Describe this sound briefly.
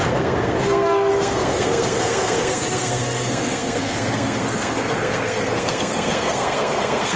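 Ontario Northland passenger train, a diesel locomotive pulling a power car and four coaches, passing close at track speed.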